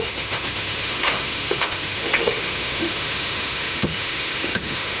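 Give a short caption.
A large knife chopping bamboo slats against a wooden log block, cutting points on the stakes.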